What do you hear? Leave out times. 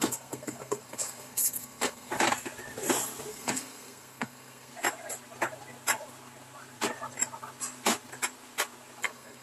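Tin cans being picked up and set down on a store shelf.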